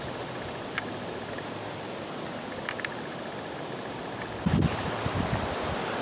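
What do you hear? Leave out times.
Outdoor woodland ambience: a steady hiss of breeze and rustling leaves.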